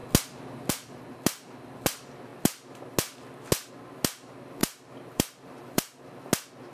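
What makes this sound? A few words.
spark discharge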